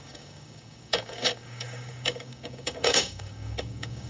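Plastic film holder of an Epson flatbed scanner being handled and closed: a few separate light clicks and taps, the sharpest about three seconds in.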